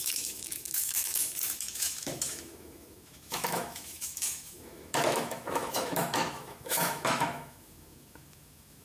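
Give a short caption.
Thin plastic wrapping crinkling and tearing as it is stripped off AA batteries by hand, in rapid irregular crackles, with heavier handling rustle later.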